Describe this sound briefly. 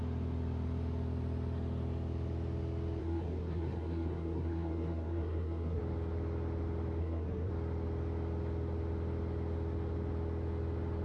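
Cabin noise of a 1975 Mooney M20F in flight, heard from inside the cockpit: its 200 hp four-cylinder Lycoming IO-360 engine and propeller make a steady low drone.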